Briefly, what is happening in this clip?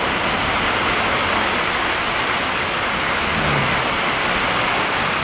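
Small waterfall pouring onto rocks: a steady rushing hiss of falling and splashing water.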